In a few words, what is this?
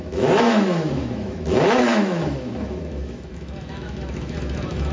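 motorcycle exhaust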